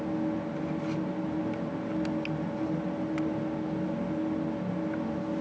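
Steady mechanical hum of the lab's ventilation, holding a few even tones at a constant level, with a few faint ticks near the middle.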